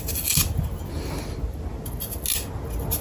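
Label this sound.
vegetable peeler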